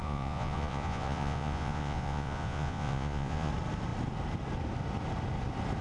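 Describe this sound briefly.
Riding on a motorcycle at road speed: heavy wind rush on the bike-mounted camera's microphone over the engine's steady running, with a faint whine that shifts slightly in pitch.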